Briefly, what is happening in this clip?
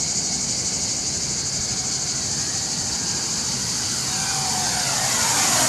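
Insects buzzing steadily and shrilly.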